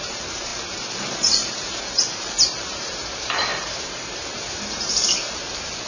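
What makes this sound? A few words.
squirrel monkey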